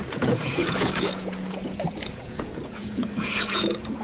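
Boat's outboard motor idling with a steady low hum, under wind and water noise, with scattered clicks and knocks of gear handling.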